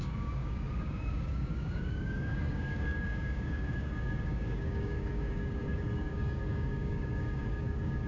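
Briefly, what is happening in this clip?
Airbus A320 jet engines at takeoff power during the takeoff roll, heard from on board.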